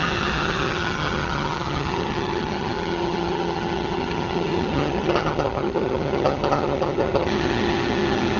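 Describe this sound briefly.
BMW N54 twin-turbo inline-six in an E92 335i on a chassis dyno, its note falling steadily as it runs down from about 5,000 rpm. After rougher, louder stretches it settles into a steady run at about 2,000 rpm in fourth gear.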